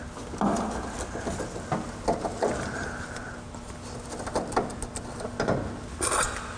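Gloved hands threading a steel brake line fitting into a proportioning valve by hand: scattered light metallic clicks and taps with soft scraping and rustling.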